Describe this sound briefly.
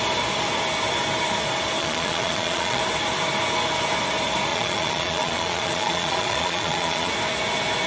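Shop vac running steadily with a whine, drawing suction through a leaf-casting setup to pull a freshly wetted comic-book page flat.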